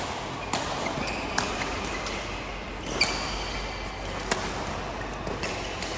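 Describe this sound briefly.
Badminton rally.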